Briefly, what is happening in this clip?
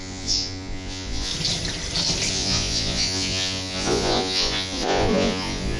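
Kitchen tap running into a sink while produce is rubbed and washed under the stream.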